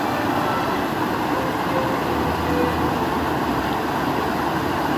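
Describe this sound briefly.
Stream water rushing steadily over a low weir, a constant even rush of falling and churning water.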